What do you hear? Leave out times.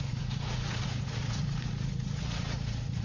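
Dry thatch grass rustling and crackling as it is handled, in irregular short strokes, over a low steady hum.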